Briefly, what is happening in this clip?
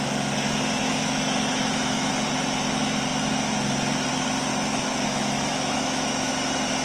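Kubota BX25 compact tractor's three-cylinder diesel engine running steadily as the tractor-loader-backhoe is driven.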